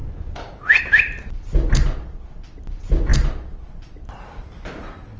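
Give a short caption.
Someone whistling.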